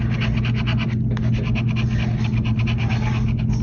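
A scratch-off lottery ticket's coating being scraped off with a scratching tool, in rapid repeated short strokes.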